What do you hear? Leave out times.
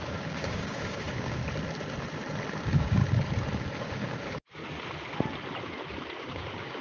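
Steady outdoor background noise, an even hiss with no clear source.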